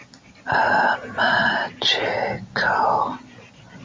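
A woman whispering faintly under her breath in a few short bursts, mouthing the words as she writes them out by hand.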